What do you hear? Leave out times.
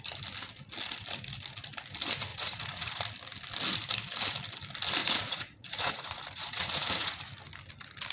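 Clear plastic packaging bag crinkling and being torn open by hand, in dense irregular bursts of crackle.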